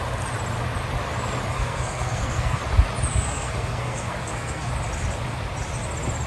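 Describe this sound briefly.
Steady outdoor ambience.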